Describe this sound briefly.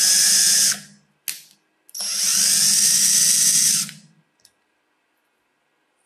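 Power drill running in two short bursts with its bit in a screw head in a pine board, each burst whining up to speed and winding down.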